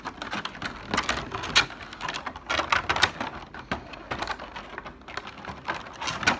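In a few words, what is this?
plastic packaging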